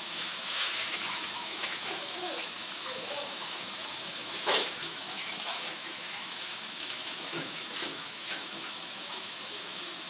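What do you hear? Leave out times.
Water spinach sizzling steadily as it is stir-fried in a metal wok, with a metal spatula scraping and knocking against the pan.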